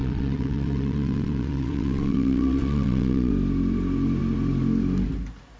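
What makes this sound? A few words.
motorcycle engine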